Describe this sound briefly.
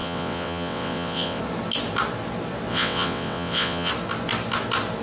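Fingers and fingernails tapping and clicking on the tail section and tail light of a 1:12 scale diecast Kawasaki Ninja H2R model.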